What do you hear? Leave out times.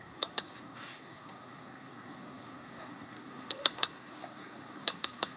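Dog claws clicking on a hard stone floor: scattered clicks.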